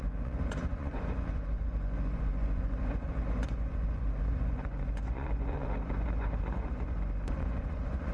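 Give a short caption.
Helicopter running steadily on board, a deep continuous drone of engine and rotors, with scattered sharp cracks of rifle shots.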